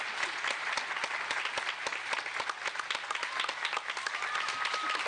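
Audience applauding: many hands clapping steadily and thickly. A faint high held tone, like a whistle, joins for the last second and a half or so.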